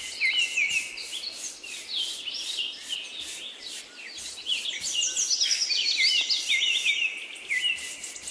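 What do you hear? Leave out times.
A paintbrush's bristles sweeping sand across a plastic pond liner in short repeated strokes, with birds chirping steadily in the background.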